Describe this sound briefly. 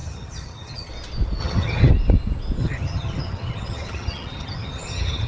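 Small songbirds chirping and trilling.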